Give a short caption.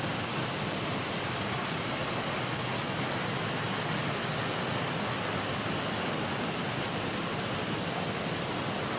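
Long train of open coal wagons rolling past, a steady rush of wheels on rail.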